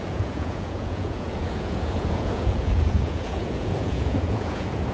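Sea waves washing against a rocky shore, with wind buffeting the microphone, a steady rushing noise that starts after a split second of silence.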